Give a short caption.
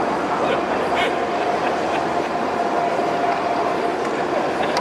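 Indistinct crowd chatter, a steady, loud wash of many voices with no clear words.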